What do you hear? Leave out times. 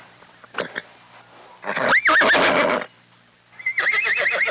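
Horse whinnying.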